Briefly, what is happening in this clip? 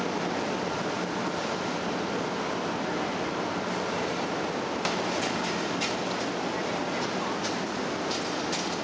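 Steady din of tannery machinery with a constant low hum.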